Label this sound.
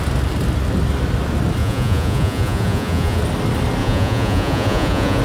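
road traffic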